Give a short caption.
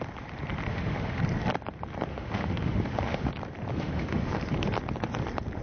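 Strong wind near a violent tornado buffeting the microphone: a dense, steady rushing noise with many sharp ticks scattered through it from rain and small tree debris striking.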